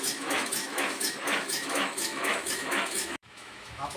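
Automatic agarbatti (incense stick) making machine running, a rhythmic mechanical clatter of about four strokes a second as it rolls paste onto bamboo sticks. It stops abruptly a little before the end.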